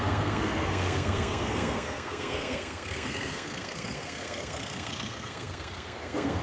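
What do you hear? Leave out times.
Street traffic.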